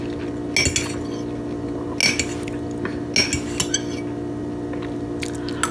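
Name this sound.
cutlery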